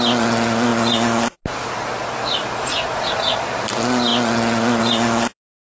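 Carpenter bee buzzing in a steady, low hum, which stops after about a second and a half and starts again about three and a half seconds in, with small birds chirping faintly in the background. The sound cuts off abruptly near the end.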